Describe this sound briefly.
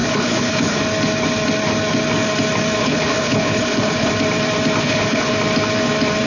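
Old South Bend metal lathe running with a steady hum and whine while sandpaper is held against the spinning steel part to smooth its turned outside diameter.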